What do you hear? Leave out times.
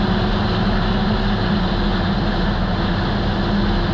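2008 Polaris Dragon Turbo snowmobile engine running at a steady cruising speed, with track and trail noise.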